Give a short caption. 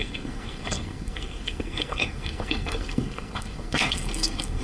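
Chewing and crunching through crispy fried food.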